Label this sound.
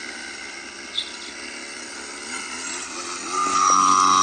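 motorcycle engine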